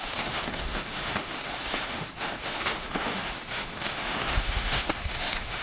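Clear plastic packaging crinkling and rustling as a paddleboard hand pump and paddle are unwrapped, with many small irregular crackles.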